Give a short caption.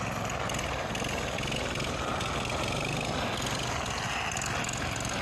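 Small single-cylinder mini bike engine running under way, with wind on the microphone and scattered knocks.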